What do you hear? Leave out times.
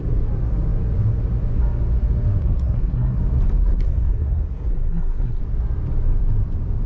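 Steady low rumble of a car's engine and road noise, heard from inside the moving car's cabin.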